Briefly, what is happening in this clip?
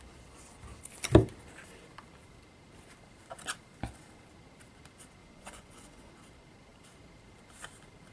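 Cardstock being handled while a box's sides are glued and pressed together: faint scattered taps and paper rustles.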